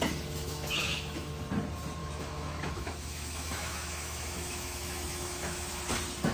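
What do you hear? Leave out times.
Industrial machine cycling.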